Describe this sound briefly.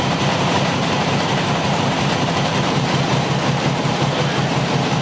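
Newspaper printing press and overhead gripper conveyor running at speed: a loud, steady mechanical din with a fast, regular clatter.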